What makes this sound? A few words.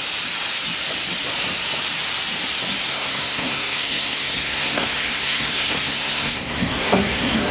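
steam locomotive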